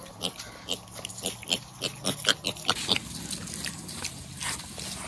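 Small black-and-white spotted piglet giving a run of short, soft grunts while it roots along the ground, about ten of them over the first three seconds.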